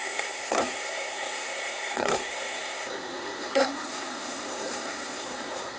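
Four sharp knocks of a spatula and a stainless steel mixing bowl, the batter being scraped out into the pan; the last knock, about three and a half seconds in, is a metal clank that rings on briefly. A faint steady hum lies under them.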